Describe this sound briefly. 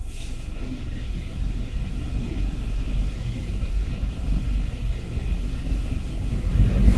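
Laserwash G5 touchless car wash heard from inside the car.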